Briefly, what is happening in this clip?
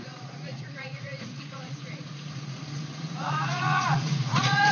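Homemade wooden gravity carts rolling downhill on asphalt, their wheel rumble growing steadily louder as they approach.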